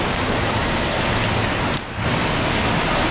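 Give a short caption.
Steady city street traffic noise.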